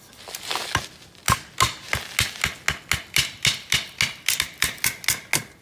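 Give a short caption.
Kindling being split with a carbon-steel Mora knife: wood is rustled and scraped into place.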